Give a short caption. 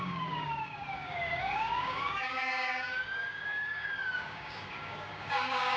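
Vehicle sirens.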